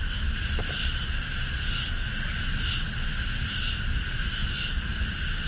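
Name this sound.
cicadas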